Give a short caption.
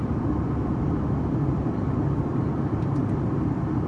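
Cabin noise of a Boeing 757-300 in climb, heard from a seat beside the wing: the steady drone of its Pratt & Whitney PW2000-series turbofan engines mixed with rushing airflow.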